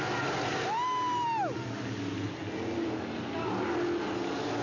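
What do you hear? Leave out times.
Dirt-track modified race cars' V8 engines running around the track in a steady mixed drone.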